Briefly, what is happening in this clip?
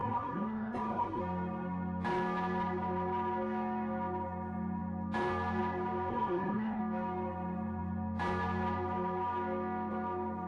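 Church bells ringing in full swing, heard close up in the bell chamber beside the large Stephanus bell. Clapper strikes overlap.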